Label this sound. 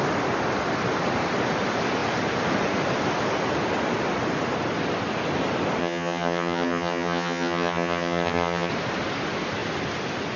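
surf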